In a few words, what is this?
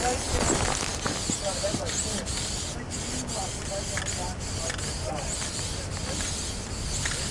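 spray can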